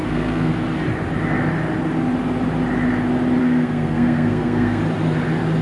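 Doosan DX140 excavator's diesel engine running steadily under working load as the boom lifts and swings a bucket of soil, with a faint higher hydraulic whine in the middle.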